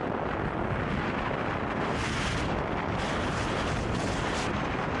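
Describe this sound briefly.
Loud wind buffeting the microphone of a fast-moving skier, mixed with the hiss of skis carving and scraping over packed snow, which swells several times as turns are made.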